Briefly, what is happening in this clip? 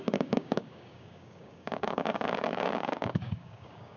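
Starmine fireworks barrage: a rapid, continuous run of mortar launches and aerial shell bursts, many sharp bangs overlapping.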